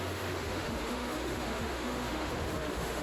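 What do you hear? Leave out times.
Shallow river rushing steadily over stones and gravel, an even broad rush of running water.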